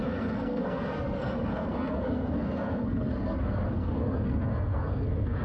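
Mitsubishi F-2 fighter's single afterburning turbofan running loud and steady on landing approach, with the low rumble building in the second half as the jet draws closer.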